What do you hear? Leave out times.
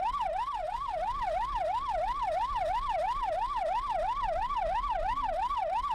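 Police car siren in fast yelp mode.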